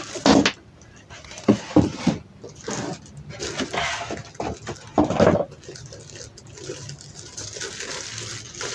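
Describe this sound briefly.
Unboxing handling noise: a cardboard box and moulded pulp packing being pulled apart and plastic wrap rustling around a boombox, with several sharp knocks as pieces are set down on the table.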